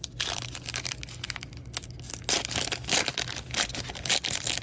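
The shiny wrapper of a 2021 Panini Mosaic trading-card pack being torn open and crinkled by gloved hands: a run of irregular tearing and crinkling sounds.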